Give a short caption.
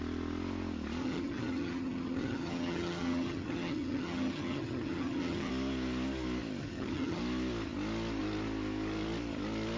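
Motorcycle engine pulling hard up a steep, slippery mud hill, its revs rising and falling again and again as the rear tyre spins for grip.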